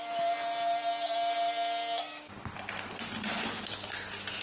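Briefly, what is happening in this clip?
Small built-in printer of a tensile testing machine printing out the test report.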